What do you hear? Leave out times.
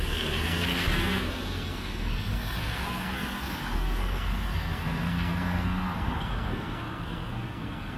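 Road traffic: cars and trucks running and passing by in a steady rumble.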